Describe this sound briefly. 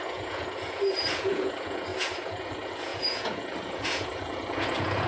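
Diesel dump truck engine running as the truck manoeuvres on loose dirt, its hum swelling and easing.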